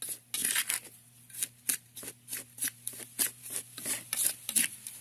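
Metal spoon stirring a dry, gritty mix of powdered eggshell, bone meal and wood ash in a plastic bowl: a quick, uneven run of short scrapes and rustles, about two or three a second.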